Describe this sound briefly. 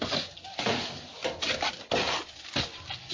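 Steel plastering trowels working wet cement mortar against a concrete beam: irregular scrapes, dabs and taps as the mortar is pressed and smoothed on.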